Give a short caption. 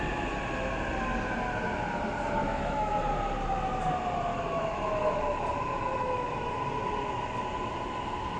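Interior running sound of a Toei Mita Line 6500 series train braking into a station.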